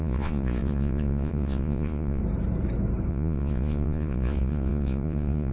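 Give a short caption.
Close-up chewing and biting of a bowl of chicken, lettuce and vegetables, with scattered crisp crunches and small clicks of a fork against the fibre bowl, over a steady low hum inside a car.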